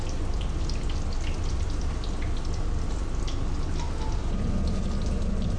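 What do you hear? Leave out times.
Battered chicken rolls deep-frying in a wok of hot oil, making a steady dense sizzle with many small pops and crackles.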